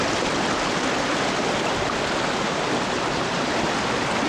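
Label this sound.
river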